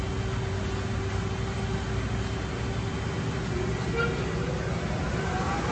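Car wash tunnel machinery running with a steady low rumble and hum; about three and a half seconds in, a motor starts to spin up, its whine rising in pitch.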